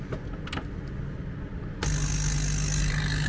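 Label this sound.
air compressor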